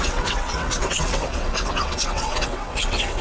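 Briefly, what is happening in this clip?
Close-miked eating sounds: wet chewing, lip smacks and squelches as red-sauced spicy food is bitten and chewed, in a quick irregular string of sharp clicks.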